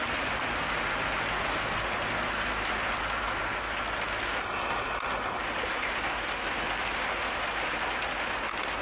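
Steady spring rain falling, an even hiss of rain on surfaces, with a few sharp taps: one loud tap about halfway through and another near the end.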